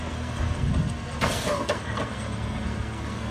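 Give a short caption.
CNG Autocar McNeilus front-loader garbage truck running as it turns around, with a few sharp knocks.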